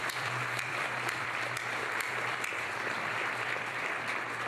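Audience applauding, a dense steady clapping that begins to thin out at the very end.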